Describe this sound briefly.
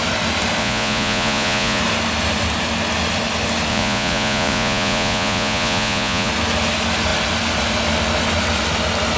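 New Holland CX combine harvester running while harvesting maize with an eight-row Geringhoff corn header: a steady engine drone mixed with the noise of the header and threshing.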